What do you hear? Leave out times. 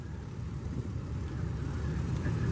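The four Wright R-1820 Cyclone nine-cylinder radial engines of a Boeing B-17 Flying Fortress running at taxi power: a low, rough, steady rumble that grows gradually louder.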